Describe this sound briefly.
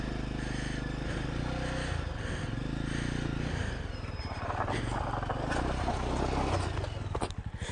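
Jawa 42 2.1 motorcycle engine running as the bike is ridden over a loose, sandy off-road track.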